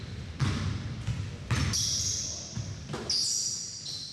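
A basketball bouncing on a hardwood gym floor in a few separate thumps, with short high sneaker squeaks on the court in the second half, echoing in the large hall.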